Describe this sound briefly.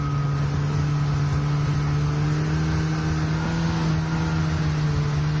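Snowmobile engine idling low.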